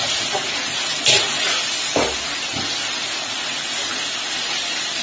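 Chicken pieces deep-frying in hot oil, a steady sizzling hiss, as a wire spider skimmer stirs them; the skimmer clinks sharply against the metal pot about half a second in, with two softer knocks after.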